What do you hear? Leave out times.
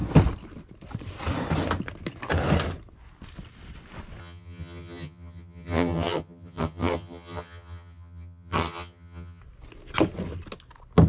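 Irregular knocks, thumps and scrapes of hand tools and a tool bag being handled and set down on the attic decking.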